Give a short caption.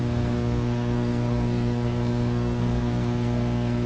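Steady, unchanging electrical mains hum: a low buzz with a faint hiss behind it.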